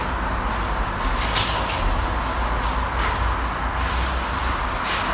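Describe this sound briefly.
Steady low hum and hiss of room tone, with a few faint rustles and soft bumps of a person shifting on an exercise mat and handling a fabric resistance band.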